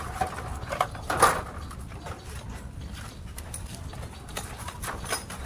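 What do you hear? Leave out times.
Scattered light knocks and clicks at an uneven pace, a few with a brief high metallic ring.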